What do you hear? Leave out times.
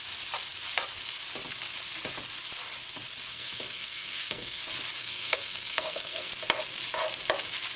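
Fried rice with egg sizzling steadily in a nonstick frying pan while a slotted spatula chops and stirs it, with scattered scrapes and taps of the spatula against the pan.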